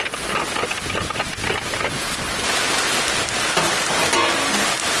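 Steady rain hiss, with a scatter of knocks and clinks as the chicken thighs and the steel rebar rods go into the Pit Barrel Cooker. A short metallic ring comes near the end.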